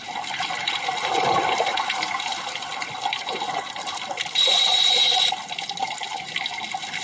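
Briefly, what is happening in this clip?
Scuba breathing heard underwater.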